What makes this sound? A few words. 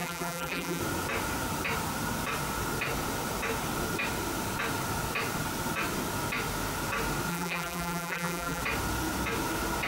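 clock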